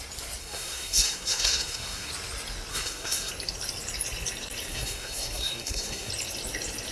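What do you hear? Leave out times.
Water trickling steadily from the spout of a bronze komainu statue into a shrine's stone purification basin.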